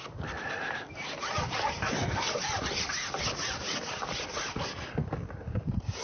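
Rubbing and scraping as a long match-fishing pole is slid and handled, with a brief high rising squeak near the end.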